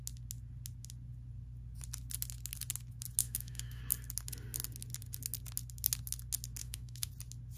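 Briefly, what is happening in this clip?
Long acrylic fingernails clicking and tapping against each other close to the microphone: uneven runs of quick, sharp clicks.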